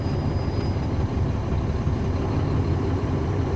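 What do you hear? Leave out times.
Caterpillar C13 ACERT inline-six diesel engine of a 2009 NABI 40-foot transit bus running steadily, heard from on board the bus.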